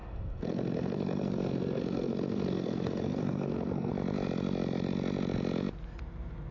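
A chainsaw running at full throttle, cutting through the fir's trunk, after a brief sharp click. It holds a steady pitch for about five seconds, then cuts off abruptly.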